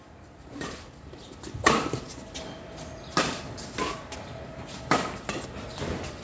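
Badminton rackets hitting a shuttlecock back and forth in a rally: a string of sharp hits, roughly one every second to second and a half, starting a little way in, the loudest about a third of the way through.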